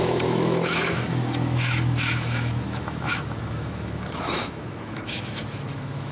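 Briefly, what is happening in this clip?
A motor vehicle's engine passing by.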